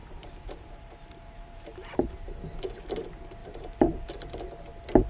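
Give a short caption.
Scattered light knocks and taps against a plastic fishing kayak's hull as the angler moves and handles his gear, over faint water sounds.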